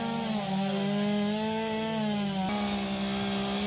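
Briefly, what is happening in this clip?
Gas chainsaws carving wood, the engine pitch rising and falling steadily as the throttle is worked through the cuts. More than one saw is heard at times.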